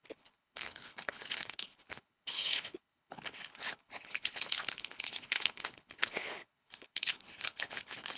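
Foil trading-card pack wrappers crinkling and tearing as a stack of 2015-16 Panini NBA Hoops packs is handled and cut open. The sound comes in short bursts of rustling with brief pauses, after a second of near quiet at the start.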